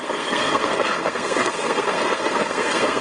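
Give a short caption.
Sped-up recording of a vehicle driving on a gravel track: a dense, crackling rush of engine, tyres on loose stones and body rattle.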